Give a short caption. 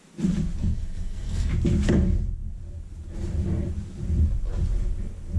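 A large fabric rod tote bag being unfolded and handled on a table.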